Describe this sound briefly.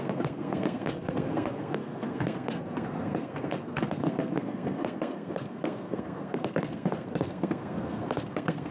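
Aerial firework shells bursting.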